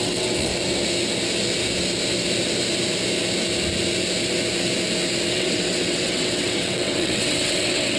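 Steady hum and hiss of operating-room equipment and ventilation, with a few faint steady tones under it and no break or change.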